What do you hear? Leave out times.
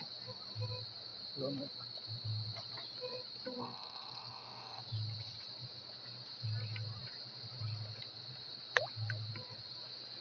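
A steady high-pitched insect chorus, with faint scattered clicks over it.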